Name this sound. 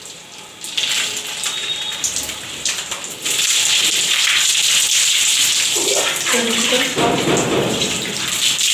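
water pouring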